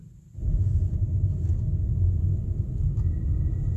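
Low, steady rumble of wind buffeting a handheld phone's microphone outdoors. It cuts in suddenly about half a second in.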